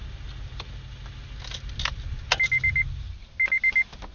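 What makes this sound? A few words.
car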